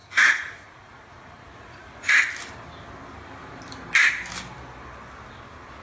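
A boy's extremely loud tongue clicks: three sharp cracks about two seconds apart, each followed by a fainter click.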